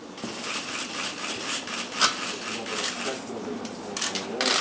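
A few sharp clicks of camera shutters over faint murmuring voices in a quiet room.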